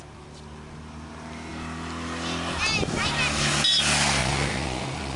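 A motor vehicle's engine approaching and passing, growing louder to a peak about three and a half seconds in, its pitch dropping as it goes by. Short shouts from onlookers sound near the middle.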